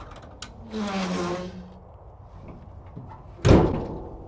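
Pickup truck camper shell's rear glass hatch being opened: a click, then a creak as it swings up about a second in. A loud sudden clunk of metal follows near the end.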